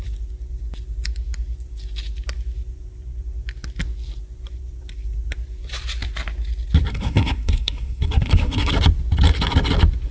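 Scraping and scratching from hand work on a part, with scattered light clicks and taps, then a louder stretch of rasping scraping strokes in the second half and a sharp click near the end. A faint steady hum sits underneath.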